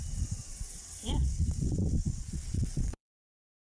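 Handling noise from a hand-held camera close to the microphone: low knocks and rubbing over a steady high hiss, with a brief voice sound just after a second in. The sound cuts off suddenly about three seconds in.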